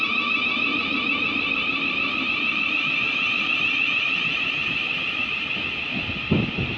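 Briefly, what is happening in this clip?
Thameslink electric train pulling slowly out of the platform, its traction equipment giving a steady high-pitched electric whine of several tones over a low rumble.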